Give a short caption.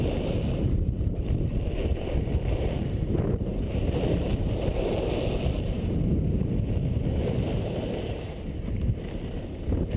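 Wind rushing over a helmet-mounted camera's microphone as a skier descends at speed.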